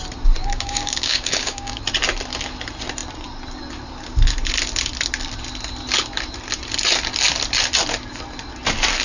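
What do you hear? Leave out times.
Foil trading-card pack wrappers being torn open and crinkled by hand, in several crackly bursts.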